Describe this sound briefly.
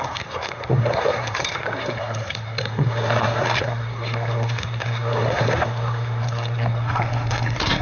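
Kayak paddles dipping and splashing in calm river water in irregular strokes, over a steady low hum.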